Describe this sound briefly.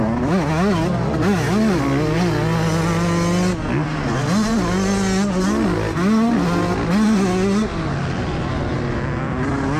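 Yamaha YZ125 single-cylinder two-stroke motocross engine ridden hard: it revs up and drops back again and again as the rider accelerates, shifts and rolls off.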